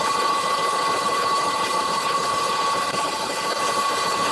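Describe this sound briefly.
Vintage lathe driving an 80 mm shell face mill with carbide inserts through a face-milling pass on a metal block.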